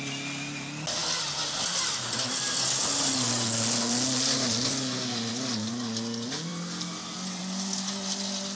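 Rally cars driven hard on a gravel stage: engines at high revs, the pitch wavering with throttle and gear changes, over a hiss of tyres on loose gravel. The sound jumps twice as separate passes are cut together.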